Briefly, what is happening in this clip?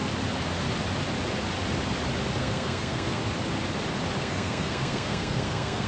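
Loud, steady rush of water tumbling down a stream cascade.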